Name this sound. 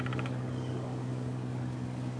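woodpecker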